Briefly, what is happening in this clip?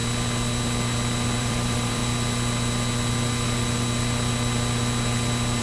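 Steady electrical hum over a constant hiss, with no other sound. The hum holds a low tone and several fainter higher ones, all unchanging.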